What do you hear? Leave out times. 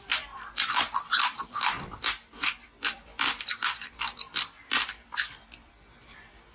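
Close-up crunching and cracking of frozen juice ice being bitten and chewed.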